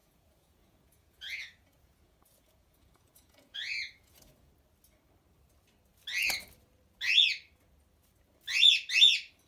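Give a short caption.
A 17-day-old white dove squab giving short, high-pitched squeaky peeps. About twenty of them are spread through the stretch, many coming in quick pairs.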